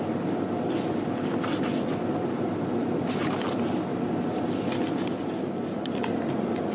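A stiff, paper-backed nylon repair sheet being handled and flexed in the hands, giving scattered crinkles and clicks in a few short clusters over a steady low hum.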